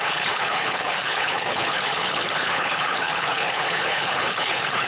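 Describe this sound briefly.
O scale model train running along the track, heard from a camera riding aboard: a steady, unbroken rolling noise of the wheels on the rails and the running gear.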